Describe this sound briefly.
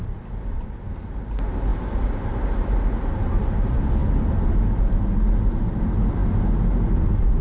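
11th-generation Honda Civic e:HEV hybrid driving, heard from inside the car.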